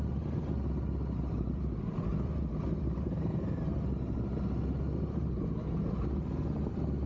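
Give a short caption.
Kawasaki Versys 650's parallel-twin engine running steadily, a continuous low sound without revving.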